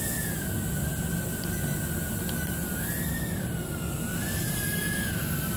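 JJRC H36 micro quadcopter's small motors and propellers whining in flight, the pitch stepping up and down several times as the throttle changes.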